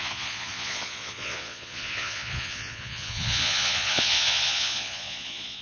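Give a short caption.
Rice frying and sizzling steadily in a wide metal pan, stirred with a metal spoon.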